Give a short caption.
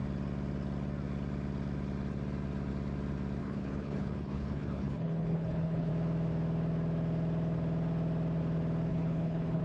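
1960 John Deere 1010 crawler's four-cylinder diesel engine running steadily through a heat cycle, heard in several short segments with abrupt changes of tone between them.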